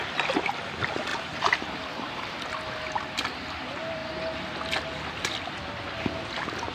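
Shallow ditch water sloshing and splashing as a child wades through it and dips a small hand net, with many short splashes and light clicks through it.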